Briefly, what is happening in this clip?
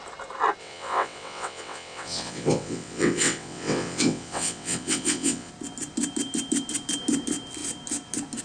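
A small brush scrubbing the threads of a rusty steel bit-brace chuck shell in quick, even strokes.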